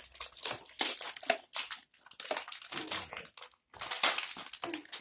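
Plastic toy packaging crinkling and crackling as it is handled and opened, in a run of short, irregular rustles.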